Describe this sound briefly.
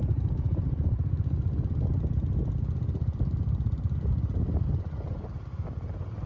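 Motorcycle engine running under way with wind buffeting the microphone.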